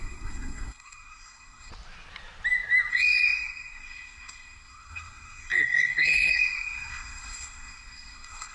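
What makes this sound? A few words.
magpie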